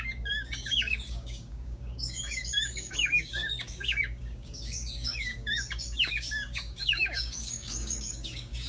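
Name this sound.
parrot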